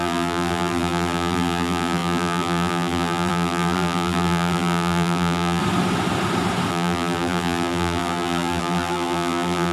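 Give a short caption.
Truck-mounted Hup Soon telescopic boom lift running steadily: the truck's engine drives the hydraulics while the boom lowers the work basket, a constant hum with a few held tones that shift a little.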